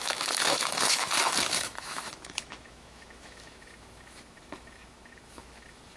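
Foil wrapper of a 2011-12 SP Authentic hockey card pack crinkling and tearing as it is handled and opened, for about two seconds, then only a few faint clicks.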